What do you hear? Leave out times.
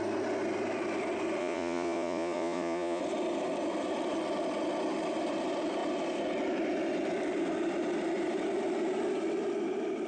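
Radio-controlled model King Tiger tank driving over sand: a steady mechanical running noise of its drive and tracks.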